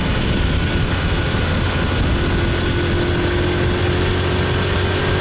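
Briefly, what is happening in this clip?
Honda Super Cub C50's small 49 cc four-stroke single-cylinder engine running under way at a steady cruising pace.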